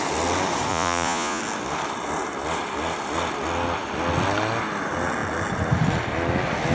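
A motor running steadily with its pitch sliding up and down, most likely the drive of the coursing lure machine pulling the mechanical hare, with wind noise on the microphone.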